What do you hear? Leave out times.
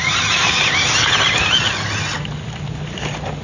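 Small RC crawler trucks with electric motors (a WPL C24 pickup and an MN99S Defender with a 260-size motor) whining and squealing through their gearboxes as they crawl over dry dirt, with the tyres scrabbling on the soil.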